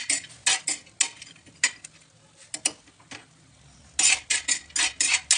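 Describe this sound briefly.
A steel spoon scraping and clicking rapidly on an iron tawa, stirring sliced almonds and other dry fruits as they roast.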